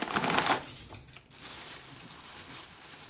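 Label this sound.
plastic bag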